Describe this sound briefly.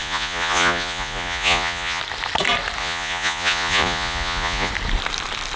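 Thick-cut bacon and eggs sizzling in an iron frying pan over a campfire.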